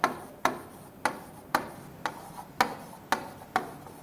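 Marker tip clicking against a whiteboard while words are written by hand: sharp taps about twice a second.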